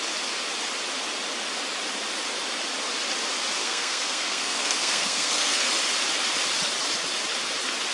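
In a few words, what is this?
ambient noise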